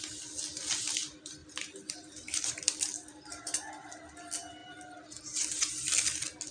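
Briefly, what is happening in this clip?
Plastic packing strap being handled and cut with scissors: scattered rustling and snipping sounds over a steady low hum.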